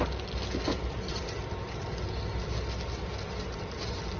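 Small metal tools rattling inside a plastic bag as it is handled, with a few light clicks in the first second and a half, over a low steady hum.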